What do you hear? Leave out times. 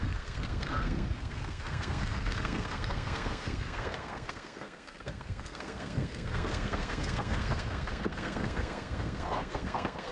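Wind rumbling on the camera microphone of a mountain bike riding down a dirt trail, with the tyres rolling over dirt and leaves and the bike rattling over bumps.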